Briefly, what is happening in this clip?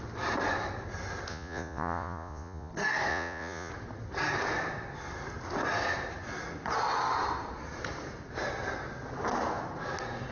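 A man breathing hard from exertion.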